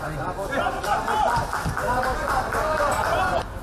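Players' voices and shouts on a football pitch during play, with several short sharp knocks in among them. Shortly before the end the sound drops and changes abruptly.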